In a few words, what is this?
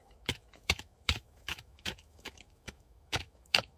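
stone knocking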